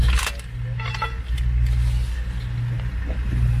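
Sharp metal clicks and knocks in the first half-second, then fainter ones about a second in, from a heavy machine gun being handled. Its headspace is off and is being reset. A steady low rumble runs underneath.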